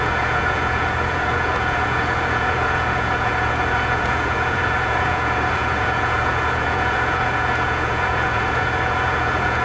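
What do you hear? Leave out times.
A machine running with a steady whirring hum, several even tones held without change.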